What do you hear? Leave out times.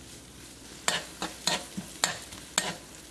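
Metal spoon stirring chopped scallions into melted butter and garlic in a nonstick wok: about ten uneven scrapes and taps of the spoon on the pan over a low, steady sizzle.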